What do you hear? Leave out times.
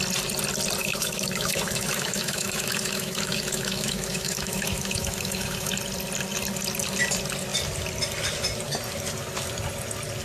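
Water running from the mixer tap of a pumped camping sink into the basin, with a steady hum underneath.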